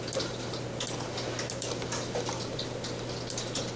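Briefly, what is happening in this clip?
Scattered, light keystrokes and clicks on a computer keyboard and mouse, over a faint steady low hum.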